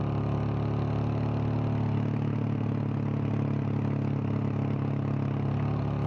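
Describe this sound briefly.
2021 Husqvarna 701 Supermoto's single-cylinder four-stroke engine running under way through a Wings aftermarket exhaust with baffle and spark arrestor. The engine note is mostly steady.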